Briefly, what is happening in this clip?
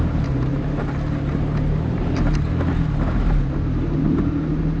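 Vehicle fording a shallow stream: water splashing and spraying off the tyres as a loud hiss over the steady engine note.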